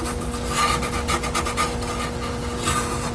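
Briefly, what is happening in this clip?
Pencil scratching on a scrap aluminium sheet in short, uneven strokes, tracing an outline around a plastic part.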